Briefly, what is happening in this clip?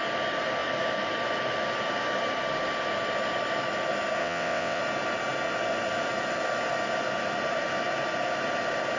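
Handheld embossing heat gun blowing hot air with a steady whine from its fan motor, melting embossing powder to set it on a stamped card.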